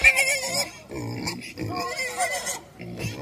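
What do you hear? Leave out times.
Pigs grunting repeatedly in short low pulses.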